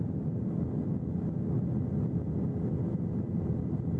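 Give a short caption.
Helicopter engine and rotor noise heard inside the cabin: a loud, steady drone with a low hum.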